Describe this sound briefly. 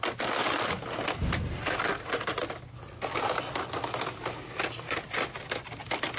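Plastic blister-card packages of die-cast toy cars being flipped and pushed along metal store peg hooks: rapid plastic clicking and clatter.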